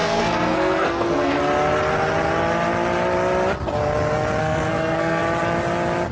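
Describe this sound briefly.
A car engine at full throttle, its pitch climbing steadily under hard acceleration.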